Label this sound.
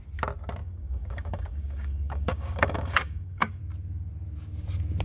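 battery pack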